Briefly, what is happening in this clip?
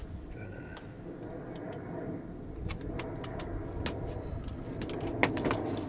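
Metallic clicks and clinks of an LCD monitor's circuit board and sheet-metal frame being handled and worked apart by hand.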